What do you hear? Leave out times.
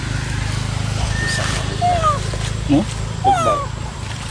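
Long-tailed macaques moving and feeding in dry leaf litter: scattered rustles and small clicks over a steady outdoor background.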